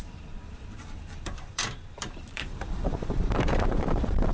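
A few sharp clicks and knocks of the crane cab's door being handled, then strong wind buffeting the microphone, building up from about three seconds in as the wearer steps out of the cab.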